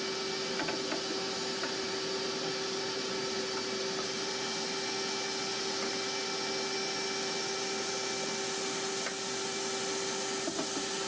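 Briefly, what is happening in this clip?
High-suction shop vacuum feeding the table saw's rear dust port, running steadily with a constant whine over a rushing hiss.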